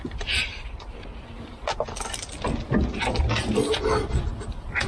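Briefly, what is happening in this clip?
Dry, fluffy nest debris being pulled out of a cab ceiling and dropping into a cardboard box.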